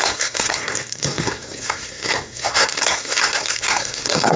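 Paper wrapping of a mailing package crinkling and tearing as hands pull it open, in irregular crackles.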